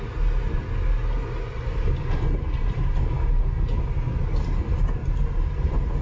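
Inside the cab of a Suzuki Multicab with its 660 cc F6A engine, driving slowly over gravel: a loud, steady low rumble of engine and tyres, with a few faint ticks in the middle.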